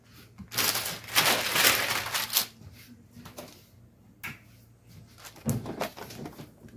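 A sheet of parchment paper crinkling and rustling for about two seconds as it is handled and laid flat, followed near the end by a few knocks and bumps as a heat press is set down on it.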